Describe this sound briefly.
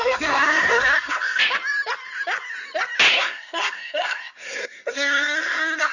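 Children laughing, shrieking and calling out over one another, with sharp smacks among the voices.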